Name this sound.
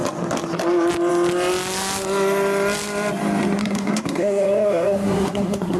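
car engine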